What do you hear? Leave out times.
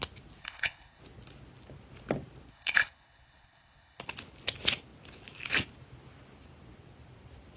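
Glossy slime being worked by hand with mixed-in add-ins.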